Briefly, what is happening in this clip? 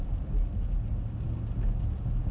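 Steady low rumble of a car driving on a wet road, heard from inside the cabin: engine and tyre noise, with a few faint ticks scattered through it.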